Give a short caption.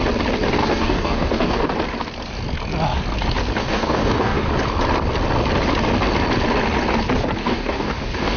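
Forbidden Dreadnought Mullet mountain bike descending a rocky dirt singletrack: tyres rolling over stones and the bike rattling, under heavy wind buffeting on the chest-mounted camera's microphone.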